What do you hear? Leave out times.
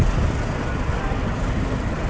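Road noise inside a moving car: a steady rumble of engine and tyres.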